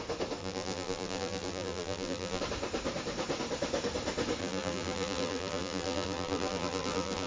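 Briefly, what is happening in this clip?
Coal train riding behind a steam locomotive, wagon wheels rattling on the track.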